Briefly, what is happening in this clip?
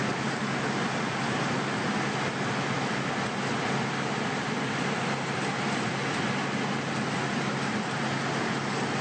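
Helicopter cabin noise in cruise flight: the engine and rotors make a steady, loud drone with a constant low hum and a rushing hiss, unchanging throughout.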